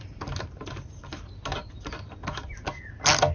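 Screwdriver turning a steel tang screw into a rifle's tang, making a string of light clicks at about three a second, with two louder noises near the end.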